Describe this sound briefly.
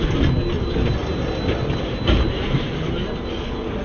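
Inside a stationary London double-decker bus at a stop: the engine runs at idle with a steady low rumble, and a few knocks and thumps come from inside the bus.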